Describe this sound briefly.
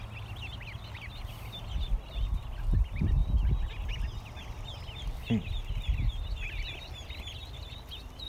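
A flock of ducklings and goslings peeping: many overlapping short, high chirps throughout.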